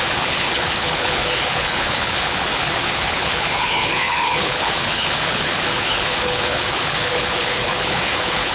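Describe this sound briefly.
Steady, unbroken rushing noise, like running water.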